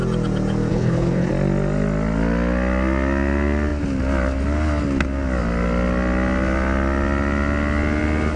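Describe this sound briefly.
CFMoto 400NK's parallel-twin engine accelerating hard up through the gears: its pitch rises steadily, breaks at each shift, and rises again, about four pulls in all. The engine pulls cleanly without bogging on new NGK iridium spark plugs.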